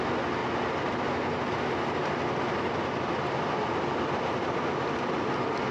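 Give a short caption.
Steady drone of an aircraft cabin in flight, engine and airflow noise, even and unchanging, with a faint steady hum beneath it.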